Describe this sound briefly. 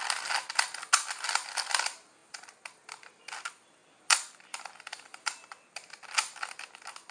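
Plastic layers of a GJ DIY Type-A 3x3x3 speed cube clicking and clacking as they are turned quickly by hand.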